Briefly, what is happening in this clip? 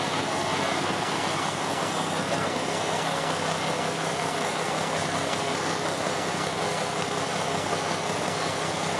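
Diesel engine of a 2007 Mack CV713 winch truck idling steadily.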